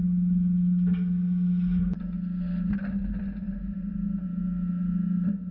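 Steady hum of a Steffen Systems large square bale slicing and de-stacking line running, with a few sharp metallic knocks from the machinery.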